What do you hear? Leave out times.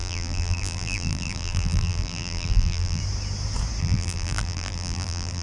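Insects droning steadily at a high pitch, with wind rumbling on the microphone. Two runs of short high chirps come and go over the drone.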